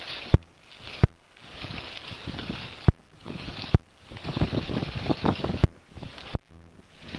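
Storm wind gusting against the microphone, swelling and dropping every second or two, with several sharp knocks scattered through it.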